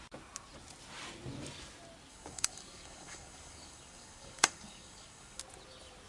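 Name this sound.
bird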